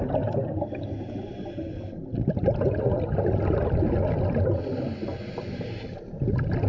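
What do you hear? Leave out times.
Scuba regulator breathing heard underwater: a short hiss on each inhale.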